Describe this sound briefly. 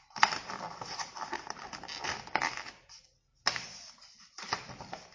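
A sheet of paper being folded and creased by hand.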